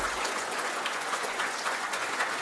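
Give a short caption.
Audience applauding: many hands clapping together, steady and unbroken.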